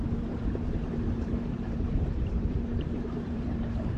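Kayak moving along on the water: a steady low hum over a haze of wind and water noise.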